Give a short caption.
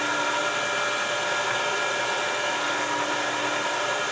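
Electric meat grinder fitted with a sausage-stuffing tube, its motor running steadily as sausage meat is fed through into the casing.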